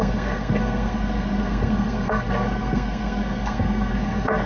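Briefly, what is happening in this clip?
Chef's knife cutting raw chicken breast into cubes on a wooden cutting board: short knocks of the blade striking the wood, about eight at an uneven pace.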